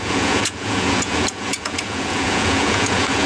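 Several irregular light clicks and taps of a small screwdriver against metal parts inside an opened hard drive, over a steady background hum of room noise.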